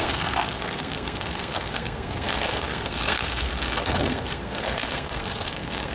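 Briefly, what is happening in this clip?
Plastic cling wrap crinkling as hands press it onto batter in a glass bowl and smooth it around the rim: quiet, irregular rustles with a few sharper crackles.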